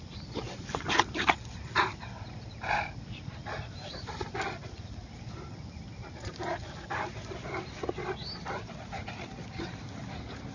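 Saint Bernard breathing and snuffling in short, irregular bursts as it rolls on the grass and noses the ground, the bursts coming thicker in the first half.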